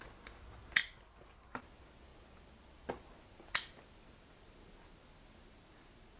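A utility knife slices through the seal stickers of a cardboard box with sharp clicks and snaps, two of them much louder, about a second and almost three and a half seconds in. A faint rustle of cardboard being handled follows.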